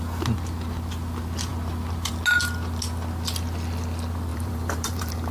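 Table noises while eating and drinking: small scattered clicks and mouth sounds, then one sharp clink of tableware about two seconds in that rings briefly, over a steady low hum.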